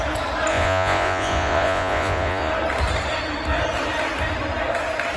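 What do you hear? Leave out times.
Basketball dribbling on a hardwood gym floor, with voices calling out over it, all echoing in a large gymnasium.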